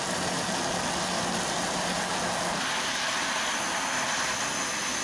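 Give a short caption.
Water and butter bubbling and sizzling in a saucepan on a portable gas burner, with the burner's steady hiss.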